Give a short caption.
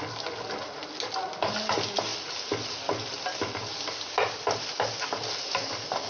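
Eggs sizzling in hot fat in a non-stick pan while a wooden spatula stirs and scrapes them into scrambled egg.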